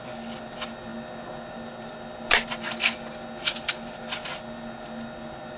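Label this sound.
airsoft rifle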